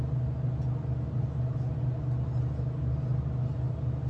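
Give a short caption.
Steady low hum and rumble of a diesel V/Line passenger train running, heard from inside the carriage.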